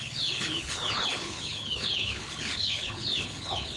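Chicks peeping: a steady run of short, high, falling chirps, several a second.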